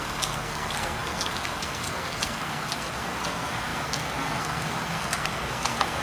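A Rottweiler chewing a raw mackerel: irregular wet crunches and clicks, several a second, over a steady background hiss.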